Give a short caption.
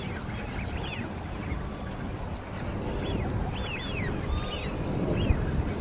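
A flock of birds calling continuously, with many short, overlapping calls.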